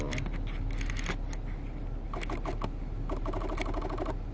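Steady low rumble of a car's interior, with a few clicks. From about halfway, a pitched, rapidly pulsing sound comes and goes twice.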